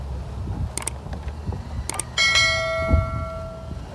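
Metal clinks from galvanized steel pipe and fittings being handled: two light clicks, then a struck piece of pipe rings out like a bell and fades away over about a second and a half.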